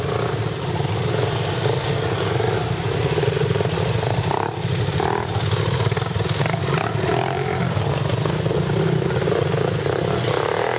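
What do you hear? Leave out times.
Several dirt bike engines running steadily and loudly as a line of off-road motorcycles rides along a trail.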